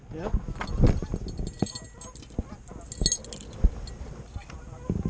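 Scattered knocks and light clinks from a spinning rod and reel being handled, with a quick run of fine ticks about halfway through.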